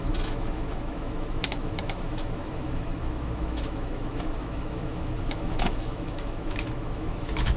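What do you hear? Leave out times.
Computer keyboard being typed on in short, irregular bursts of keystrokes.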